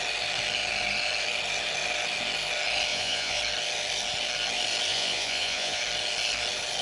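Small electric polishing tool whirring steadily while buffing finishing paste or carnauba wax on an epoxy-and-wood board; the sound starts and stops abruptly.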